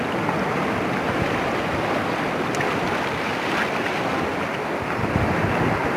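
Sea surf washing steadily over shore rocks, with wind buffeting the microphone in low gusts from about five seconds in.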